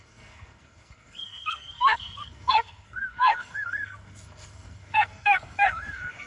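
Huntaway puppies yelping in short, high yaps: a few single yelps about two seconds in, then a quick run of them, about three a second, near the end. Between the first yelps come high, wavering whines.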